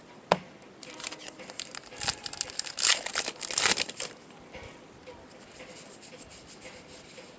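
A baseball card pack's wrapper being torn open, crinkling and ripping, loudest about three to four seconds in. This is followed by soft, rapid ticking as the freshly pulled cards are handled.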